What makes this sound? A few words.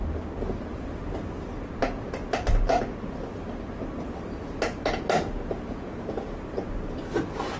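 furniture assembly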